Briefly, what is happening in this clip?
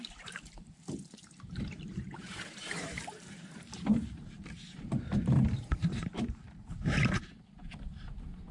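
Canoe being paddled: water splashing and dripping off the paddles.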